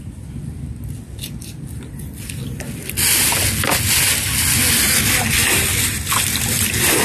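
Knife cutting through raw yellowfin tuna, then the flesh being pulled apart by hand. Quiet at first, then a steady tearing, scraping noise from about three seconds in, with one sharp click shortly after.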